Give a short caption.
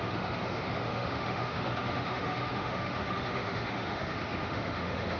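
Fiat 480 tractor's three-cylinder diesel engine running steadily under load, driving a thresher through its PTO shaft, with the thresher's drum and fan running alongside. A thin steady whine sits on top of the dense machine noise.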